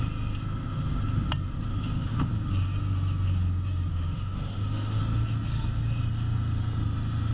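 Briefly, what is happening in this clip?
Can-Am Maverick X mr side-by-side's engine running on the trail, its note rising and falling a few times with the throttle, with a few sharp knocks and clatters from the rough ground.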